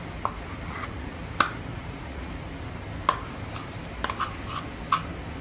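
Metal spoon clicking and knocking against a plastic tub and a steel mixing bowl while scooping softened butter: about eight light, irregular clicks.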